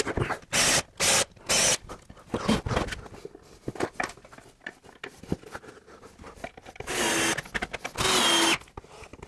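Cordless drill-driver driving screws into plywood: a quick string of short trigger bursts, then a quieter stretch of light knocks, then a few longer runs of about half a second to a second each near the end.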